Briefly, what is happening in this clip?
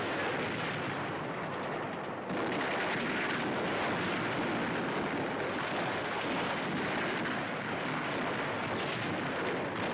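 Battle sound on an old newsreel track.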